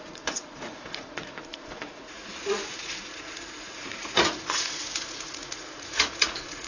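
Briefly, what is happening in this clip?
Beaten egg sizzling in a hot rectangular tamagoyaki pan over a gas flame, with wooden chopsticks clicking against the pan as the omelette is worked and rolled.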